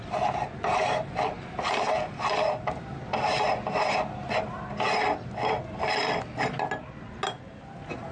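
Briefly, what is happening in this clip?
Metal retaining ring of a meat grinder being twisted off its pulp-clogged threads.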